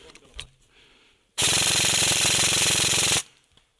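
Ares Amoeba 009 airsoft electric rifle firing one full-auto burst of about two seconds: a rapid, even rattle of shots that starts about one and a half seconds in and cuts off sharply.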